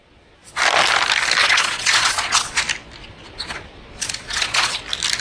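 Paper rustling and crinkling, as of loose sheets flapping and fluttering, in two spells: from about half a second in, and again near the end.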